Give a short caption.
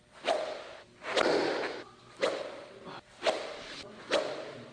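A 6-iron golf club swung at full speed through the air again and again, each swing a sharp swoosh.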